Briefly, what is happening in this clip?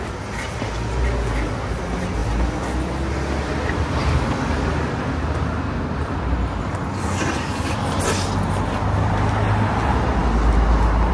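Street ambience on a town high street.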